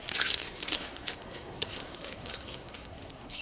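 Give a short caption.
A flying insect buzzing close by.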